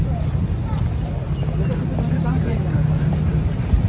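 Outdoor walking ambience: a steady low rumble with faint voices of passers-by in the background.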